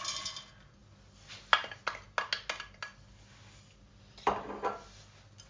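Mixed dried fruit sliding out of a ceramic bowl into a stainless steel pot, followed by several sharp clinks and knocks of the bowl against the pot, the loudest one near the end.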